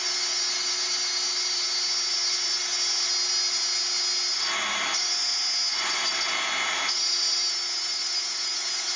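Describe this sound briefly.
CNC router cutting 1/4-inch MDF with a 1/8-inch single-flute upcut bit, with a steady high motor whine and a dust-collection vacuum running.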